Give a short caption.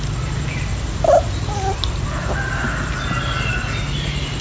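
Animal calls.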